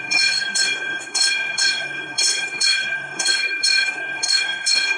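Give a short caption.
Level-crossing warning bell.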